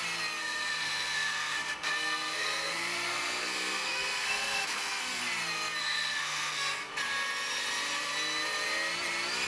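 Porsche 911 GT3 Cup (991) race car's flat-six engine heard from inside the cockpit, its note rising and falling as the throttle opens and closes. There are two brief cuts in the sound, about one and a half seconds in and about six and a half seconds in.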